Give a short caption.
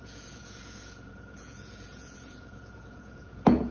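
Aerosol cooking spray hissing in two short spurts as it greases the waffle iron.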